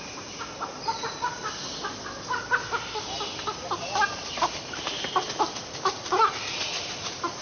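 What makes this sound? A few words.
animal call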